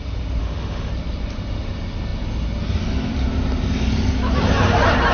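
Low steady rumble of background noise. A faint steady hum joins about two and a half seconds in, and a soft hiss swells near the end.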